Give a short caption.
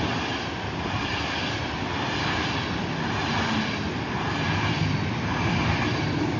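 ÖBB Nightjet passenger train, an electric locomotive hauling couchette coaches, passing through a station at speed with a steady rolling rumble.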